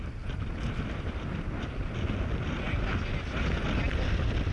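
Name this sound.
wind noise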